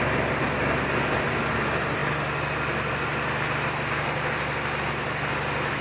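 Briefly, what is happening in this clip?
A Mini car's engine and road noise heard from inside the cabin, with a steady low engine drone under the load of a long uphill climb.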